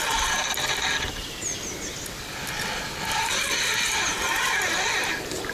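Spinning reel on a feeder rod being cranked to wind in a hooked crucian carp. Its gears give a fast, even whirr in two spells of winding, the second starting about two and a half seconds in.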